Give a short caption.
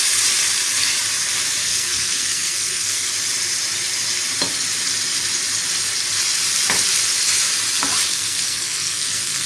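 Tomato slices sizzling in hot oil in a frying pan, a steady hiss.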